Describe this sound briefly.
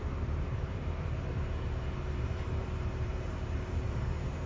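Steady low outdoor rumble with no clear source.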